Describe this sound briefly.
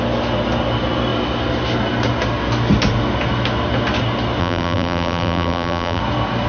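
Steady machinery hum and drone aboard a tugboat.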